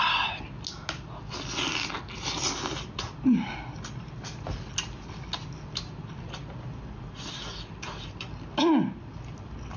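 Close-up mouth sounds of a woman eating chili-coated lobster meat: wet chewing and sharp mouth clicks, breathy puffs through pursed lips, and two short falling voice sounds.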